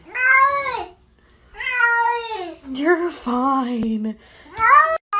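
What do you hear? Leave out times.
A wet cat being towelled in a bathtub gives a string of long, drawn-out meows that rise and fall in pitch, sounding almost like words. These are complaints at being wet and handled.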